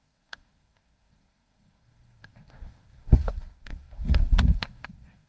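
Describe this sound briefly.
Handling noise of a handheld phone: a single faint click.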